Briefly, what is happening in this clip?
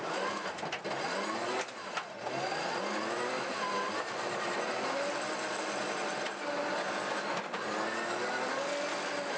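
Rally car at speed on a gravel stage, heard from inside the cabin: the engine's revs rise and fall again and again through gear changes over a loud, harsh, steady noise of gravel and tyres, with scattered short knocks.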